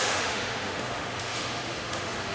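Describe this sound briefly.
Badminton rackets striking a shuttlecock: sharp cracks at irregular intervals during rallies, over the chatter of voices in a large hall and a steady low hum.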